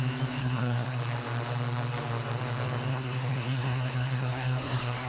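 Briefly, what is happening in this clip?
Align M480 multirotor's electric motors and propellers whining steadily, heard from the camera on board.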